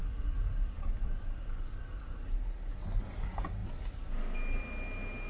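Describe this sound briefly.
Car moving slowly over a rough lane, a steady low rumble of tyres and engine heard from inside the car.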